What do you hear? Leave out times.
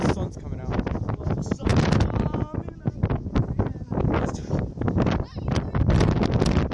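Wind blowing across a phone's microphone, loud and uneven, dropping off briefly between gusts.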